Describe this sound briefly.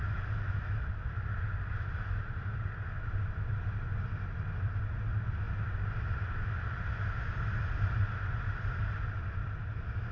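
Wind rushing over a camera microphone in paraglider flight.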